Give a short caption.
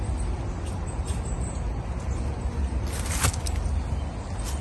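Steady low outdoor rumble.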